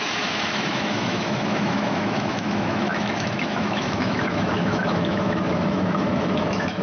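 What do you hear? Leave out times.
Leafy greens deep-frying in a wire fryer basket.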